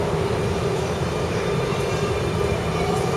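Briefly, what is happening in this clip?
Keio electric commuter train pulling out of the station.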